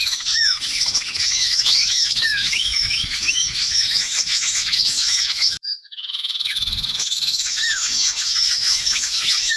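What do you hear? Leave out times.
Bird-lure recording of small songbirds in a noisy, agitated chorus, built around common iora (cipoh) calls.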